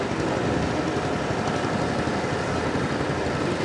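Steady, even background noise with no distinct events, fairly loud and unchanging throughout.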